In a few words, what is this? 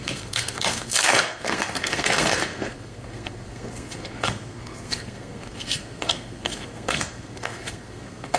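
trading cards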